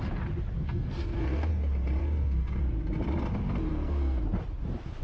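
Small boat's outboard motor running under way. It pulls harder about one and a half seconds in and eases off near the end.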